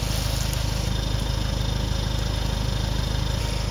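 A small engine running steadily with a fast, even pulse, under the hiss of a hose nozzle spraying water.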